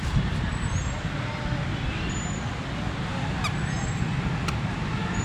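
Outdoor ambience: a steady low rumble of distant traffic, with a few faint bird chirps.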